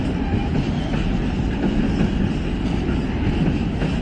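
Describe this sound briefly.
Freight train of open coal wagons (gondolas) rolling past: a continuous rumble of wheels on rail with repeated clatter over the rail joints, slowly growing louder.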